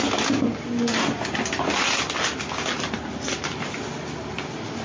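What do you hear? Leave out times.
Crinkling and rustling of a plastic spice-mix sachet as it is pulled out of its cardboard box and tipped over a steel mixing bowl, with faint, irregular crackles and light taps.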